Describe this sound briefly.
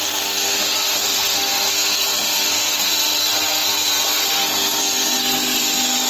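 U-UA5025 mini CNC wood lathe running, its tool shaving a spinning wooden makeup-brush handle: a steady whirring, hissing cut over a motor hum.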